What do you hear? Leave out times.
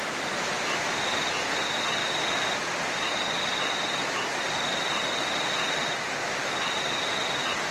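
Steady heavy rain pouring.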